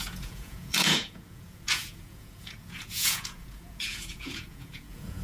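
Scissors snipping through a sheet of paper in a few quick cuts, then the paper rustling as it is handled and pressed flat, with one loud, sharp rustle about half a second in.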